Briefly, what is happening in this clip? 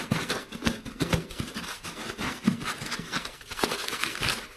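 Paper towel rubbing and crinkling over leather boxing gloves as they are wiped dry, a run of quick, irregular rustling strokes.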